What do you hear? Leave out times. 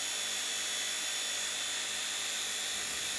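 Steady high-pitched electrical whine from the resonant single-wire power transmitter, its automotive ignition coils driven by pulsed IGBTs at about 4.17 kHz, the frequency at which the system is resonating.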